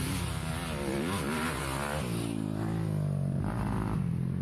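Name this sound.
dirt bike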